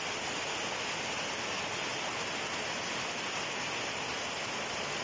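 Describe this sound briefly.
Steady rain falling on dense garden foliage: an even, unbroken hiss with no let-up.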